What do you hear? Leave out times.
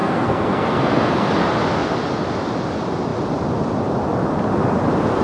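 Rough sea surf.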